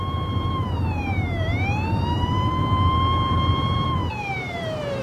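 Police car siren on a slow wail, heard from inside the car. It holds a steady pitch, dips and rises again about one and a half seconds in, then falls steadily near the end as it winds down, with low engine and road hum under it until then.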